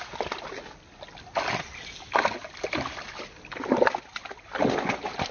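Fish thrashing in a net in shallow water, splashing in irregular bursts about a second apart.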